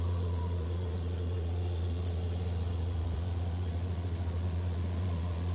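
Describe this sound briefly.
Heavy diesel truck engines running under load as they climb a steep hairpin bend, a steady low drone throughout.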